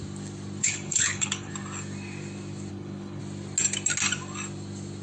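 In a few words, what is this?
spoon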